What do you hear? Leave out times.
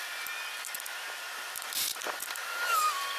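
Small birds chirping.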